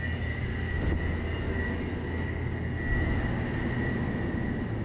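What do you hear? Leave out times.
Steady machine hum of refrigerated drink coolers and cooling units, a low rumble with a thin high whine running over it.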